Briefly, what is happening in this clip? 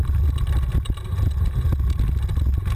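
Mountain bike riding fast over a rough dirt trail, heard through a bike-mounted camera: a loud, steady wind rumble on the microphone, with the bike rattling and knocking sharply over bumps now and then.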